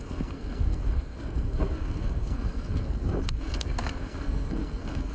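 Wind buffeting the microphone while riding a gravel bike, over a steady rolling hiss of 50 mm Goodyear Connector gravel tyres on a rough, patched road surface. A few sharp rattles a little past halfway, as the bike goes over bumps.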